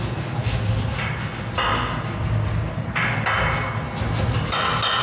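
Sharp metal knocks and clanks from a metal ceiling rack being worked on by hand, a few separate strikes about two, three and five seconds in, over a steady low hum.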